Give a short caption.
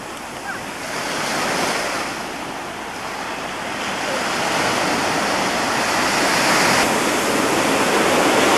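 Ocean surf washing onto a sandy beach.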